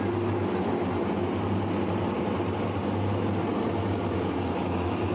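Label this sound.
fogging machine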